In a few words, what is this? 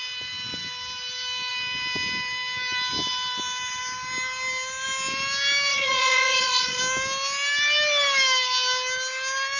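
model airplane engine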